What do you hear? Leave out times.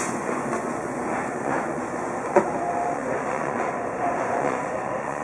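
Steady running noise of a train, heard inside the front observation cabin of a Meitetsu Panorama Super.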